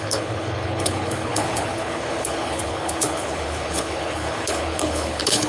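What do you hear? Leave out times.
Light clicks and taps of small tools and parts being handled on a OnePlus 8 smartphone under repair.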